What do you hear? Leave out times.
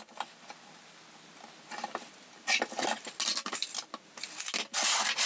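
Wooden boards handled on a wooden workbench: scattered light knocks, taps and rubs as they are picked up, slid and set down.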